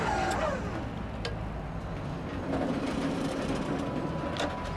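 An engine running steadily with a low hum, with two brief clicks, one about one and a half seconds in and one near the end.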